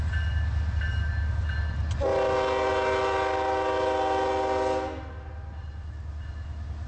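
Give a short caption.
Union Pacific GE ES44AC diesel locomotives passing with an intermodal train. The lead unit's air horn sounds two long, multi-tone blasts.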